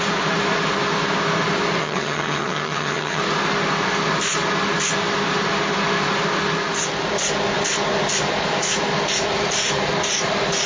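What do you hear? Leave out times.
Color being sprayed onto a putty-filled repair on a wooden rocking chair, in short hissing bursts.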